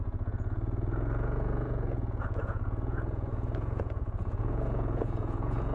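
Royal Enfield Himalayan's single-cylinder engine running at low revs with a steady low pulsing beat, with light clicks and clatter over it; it eases off briefly about four seconds in.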